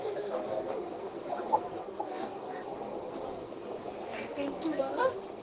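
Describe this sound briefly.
Cabin noise of a Kawasaki Heavy Industries C151 MRT train running between stations: a steady rumble from the wheels and running gear, with voices breaking in now and then.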